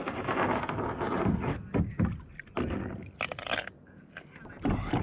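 Waves slapping and sloshing against a plastic fishing kayak's hull in a choppy swell, in uneven surges with a few sharper splashes near the end.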